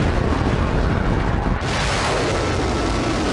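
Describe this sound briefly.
Thunderbird 3's rocket engines firing for launch.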